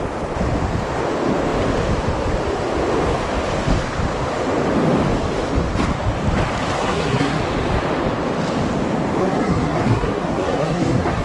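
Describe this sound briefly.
Whitewater rapids rushing and splashing steadily around a wooden river dory as it is rowed through them, with wind buffeting the microphone.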